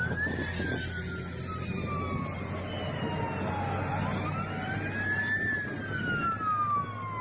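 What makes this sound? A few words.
fire truck siren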